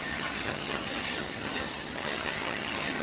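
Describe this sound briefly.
A long rake of bogie hopper wagons rolls past steadily on curved track. Its wheels squeal with a thin high ringing and clatter over the rail joints in a continuous noise.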